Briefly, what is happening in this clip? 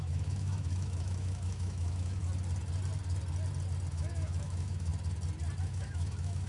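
A drag car's engine idling loudly with a lumpy, steady low note.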